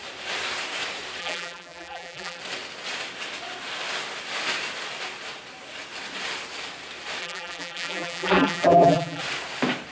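Plastic-gloved hands and a small brush rustling and scraping through wet, dye-soaked hair, with a few sharp knocks near the end.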